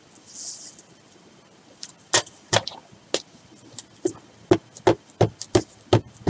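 Short, sharp taps of craft tools and supplies on a tabletop: about ten in all, starting a little over two seconds in, scattered at first and then coming about three a second.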